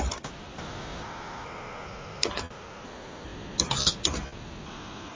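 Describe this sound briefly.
Computer keyboard keys clicking: about half a dozen irregular, scattered keystrokes.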